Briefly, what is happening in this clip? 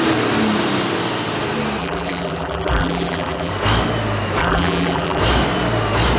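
Pulling tractor's engine running at a fast idle on a test run.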